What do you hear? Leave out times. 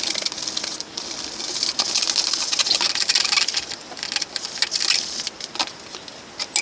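A rag scrubbing and wiping vinyl boat upholstery panels with vinyl cleaner, in repeated spells of quick rubbing strokes with scattered sharp clicks.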